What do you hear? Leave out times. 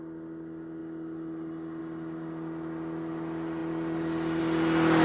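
A car approaches and passes by.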